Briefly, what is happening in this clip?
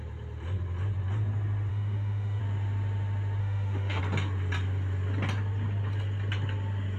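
Komatsu PC75UU mini excavator's diesel engine running.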